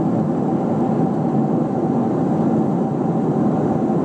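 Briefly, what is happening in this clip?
Steady cabin noise of a Boeing 737-600 airliner in cruise flight: an even rush of engine and airflow noise with a faint steady tone running through it.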